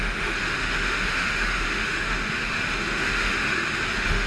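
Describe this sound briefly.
Motorcycle engine running steadily at cruising speed, heard from on the moving bike, with wind rumbling over the microphone.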